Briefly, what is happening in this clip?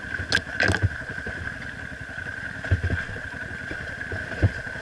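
Red Honda trail bike's engine running at low speed on rough singletrack.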